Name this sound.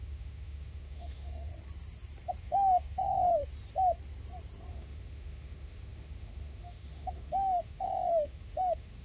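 dove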